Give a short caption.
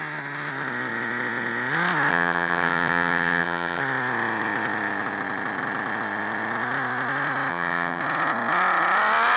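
Traxxas T-Maxx RC monster truck's two-stroke nitro engine running and revving up and down as the truck drives, its pitch rising and falling again and again.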